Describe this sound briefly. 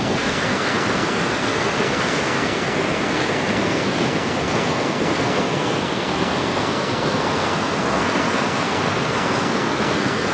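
Ocean surf washing and breaking, with wind blowing on the microphone; the sound grows louder and rougher.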